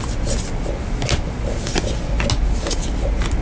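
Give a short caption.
Football trading cards being sorted by hand, card stock sliding and flicking against the stack in a run of light clicks and rustles.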